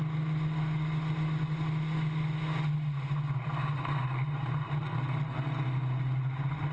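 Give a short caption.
Formula Basic single-seater race car's engine running hard at racing speed, heard from the car itself.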